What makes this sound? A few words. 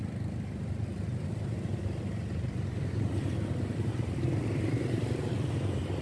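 motorcycle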